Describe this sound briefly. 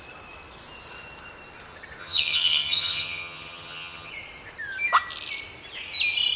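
Wild turkeys gobbling several times, rapid rattling runs of notes, among songbirds singing a dawn chorus.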